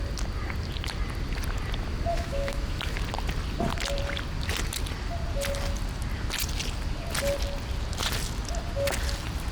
path of seasons, forest edge, piramida - mud walk, cuckoo
Maribor, Slovenia, 28 April